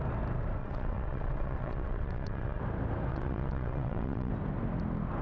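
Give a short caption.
Motorbike ride through dense scooter and car traffic: a steady, loud rumble of engines and road noise.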